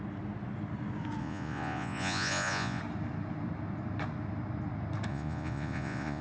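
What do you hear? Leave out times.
Electric ducted fans of an RC Airbus A320 model airliner whining: a tone falls in pitch.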